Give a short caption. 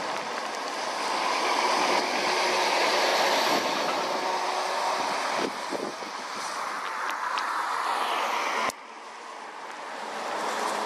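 Lorries passing on the road.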